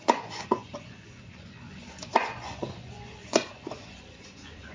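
Kitchen knife chopping green chilies on a wooden cutting board: three sharp knocks of the blade on the wood, each followed by one or two lighter taps.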